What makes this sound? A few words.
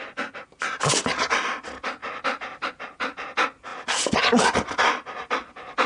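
dog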